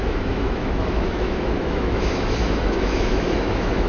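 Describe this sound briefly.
New York City subway train running through the station: a loud, steady rail noise.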